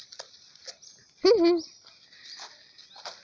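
A dog barks once, loud and short, about a second in, with faint ticks and rustles around it.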